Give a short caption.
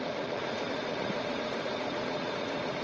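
John Deere 4055 tractor's six-cylinder diesel engine running steadily, heard from inside the closed cab as an even drone with a steady hum.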